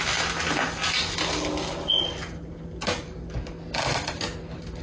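Plastic packaging crinkling and clicking as it is folded up and handled, with a brief squeak about two seconds in and a few separate sharp clicks after that.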